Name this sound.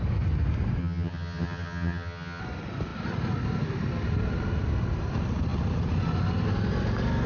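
motorcycle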